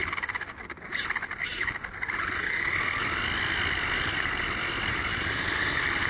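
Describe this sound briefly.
Losi 1/24-scale RC car's brushless motor and drivetrain heard from an onboard camera: a high whine that rises and falls with the throttle over a steady rough noise from the road surface.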